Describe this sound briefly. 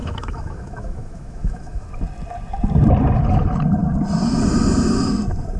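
Scuba diver breathing through a regulator underwater.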